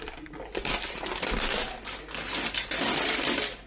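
Paper-wrapped gift packages being handled and set down, their wrapping paper rustling and crinkling in quick irregular bursts. The crinkling comes in two spells and dies away near the end.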